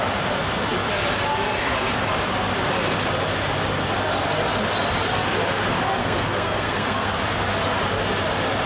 Southampton Airport, Eastleigh District, UK - 051 Departure lounge